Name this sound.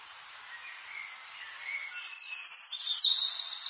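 bird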